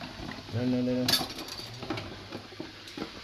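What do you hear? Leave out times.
Metal kitchen utensils clinking and clattering as someone rummages through them, a handful of separate sharp clinks.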